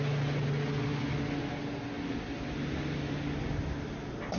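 Steady hum of galley refrigeration machinery: a low drone with a couple of higher steady tones under a fan-like hiss. A single loud thud comes near the end.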